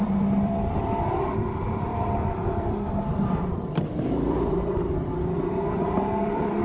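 Electric go-kart running at speed, its motor whine rising and falling in pitch as the kart speeds up and slows through the corners, over a steady low rumble of wind and track noise. A sharp knock comes about three and a half seconds in during a hard turn.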